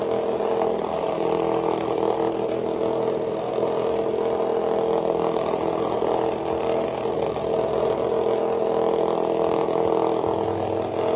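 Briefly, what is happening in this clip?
Several small vibrating bug toys, cheap knock-offs of Hexbug Nano, buzzing steadily as their tiny vibration motors run. The hum holds a few steady pitches and does not let up.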